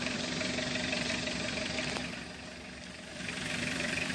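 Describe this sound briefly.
A vehicle engine idling steadily.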